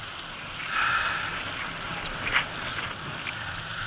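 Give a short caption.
Bicycle rolling along a rough, patched asphalt street: steady tyre and road noise broken by frequent irregular clicks and rattles as the bike goes over bumps.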